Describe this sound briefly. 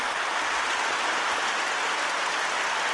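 Audience applauding steadily, many hands clapping at an even level throughout.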